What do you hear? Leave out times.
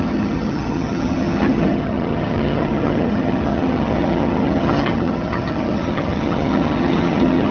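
Excavator's diesel engine and hydraulics running steadily, heard from inside the cab as the bucket spreads loose dirt.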